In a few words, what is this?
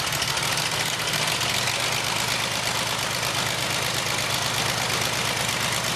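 aircraft engine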